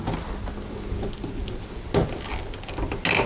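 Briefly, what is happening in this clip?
Flat-headed screwdriver prying the coiled-spring outer retaining band off an Indesit washing machine's rubber door seal.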